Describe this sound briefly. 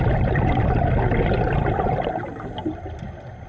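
A scuba diver breathing through a regulator underwater: a short hiss on each inhale.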